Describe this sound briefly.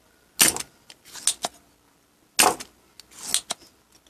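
Spring-loaded desoldering pump firing over and over.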